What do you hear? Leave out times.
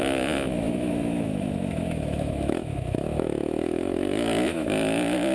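Yamaha YZ250F four-stroke single-cylinder dirt bike engine under hard riding. It revs up and falls off over and over as the bike accelerates and slows around the track.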